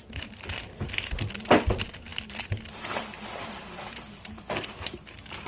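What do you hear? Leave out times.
Plastic 3x3 Rubik's cube being turned rapidly by hand, a continuous stream of clicking and rattling as its layers snap round.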